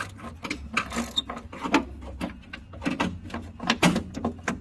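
Hand socket ratchet clicking in short, irregular runs as it is swung back and forth on a nut.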